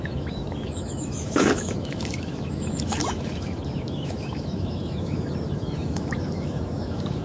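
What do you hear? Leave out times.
Outdoor lakeside ambience: a steady low rumble with faint, short high chirps.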